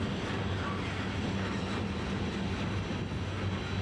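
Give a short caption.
A loaded ore train rolling by in a steady rumble, its steel wheels clicking over the rail joints.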